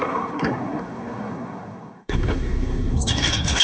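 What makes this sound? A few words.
metal clinking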